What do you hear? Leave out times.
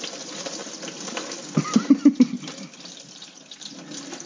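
Engine coolant draining from the opened butterfly drain plug at the bottom of a Nissan 240SX's stock radiator, pouring in a steady splashing stream into a drain pan.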